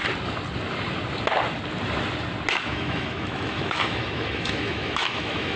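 Pumped water rushing steadily through a canal, with a sharp slap about every second and a quarter as a length of rubber hose is whipped against the water.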